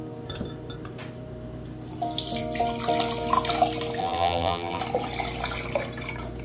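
Violet syrup poured from a glass jar through a fine-mesh strainer, trickling and splashing into a glass measuring jug, starting about two seconds in after a few light knocks.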